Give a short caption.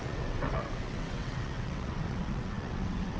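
Busy city road traffic: a steady, continuous rumble of passing vehicles' engines and tyres.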